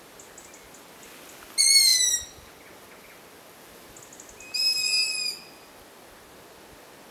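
Long-eared owl chick giving its begging call: two high, thin squeals, the first about one and a half seconds in falling in pitch, the second about four and a half seconds in held level, the young owl begging for food.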